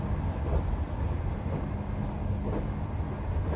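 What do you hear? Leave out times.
JR 211 series electric train running steadily on the rails.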